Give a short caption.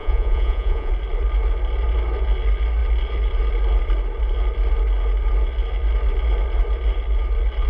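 Steady wind rumble buffeting the microphone of a handlebar-mounted action camera on a moving bicycle, loud and unbroken.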